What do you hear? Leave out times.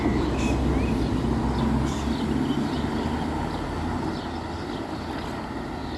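Outdoor pond ambience: a steady low rumble throughout, with faint, short high-pitched bird chirps scattered over it.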